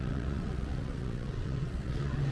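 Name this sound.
motorcycle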